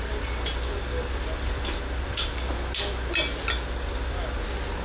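A few sharp metal clinks and taps as hand tools knock against the wrought-iron stand, loudest about two and a half seconds in, over a steady low hum.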